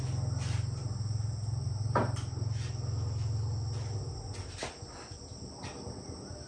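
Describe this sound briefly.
Insects droning steadily in two high, even tones.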